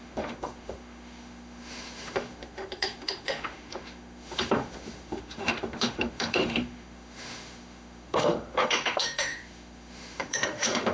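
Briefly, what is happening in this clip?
South Bend 9C metal lathe running while a drill bit bores down the centre of a wooden handle held in its three-jaw chuck, a loud steady run with a high whine.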